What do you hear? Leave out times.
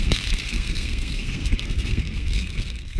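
Strong storm wind buffeting the camera microphone.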